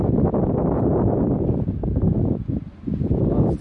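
Veer Cruiser stroller wagon's wheels rolling over concrete: a steady low rumble that drops away briefly near the end.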